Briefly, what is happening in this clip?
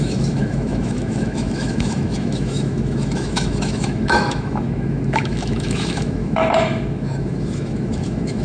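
Wire whisk stirring powdered milk and water in a metal pot.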